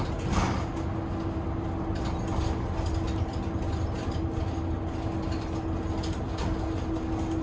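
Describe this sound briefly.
Inside a bus cabin under way.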